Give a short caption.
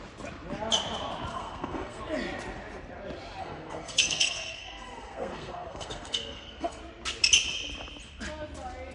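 Tennis balls struck by rackets and bouncing on an indoor hard court, irregular knocks throughout, echoing in a large hall, with a few short high squeaks.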